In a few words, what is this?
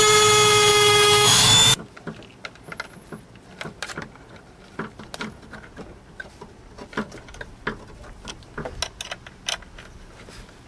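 cordless screwdriver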